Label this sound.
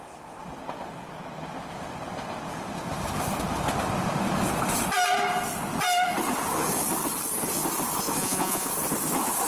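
train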